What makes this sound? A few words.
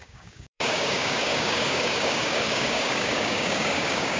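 stream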